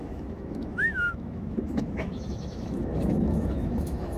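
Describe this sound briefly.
Dogs playing on a wooden deck: scuffling paws and soft knocks over a low steady rumble.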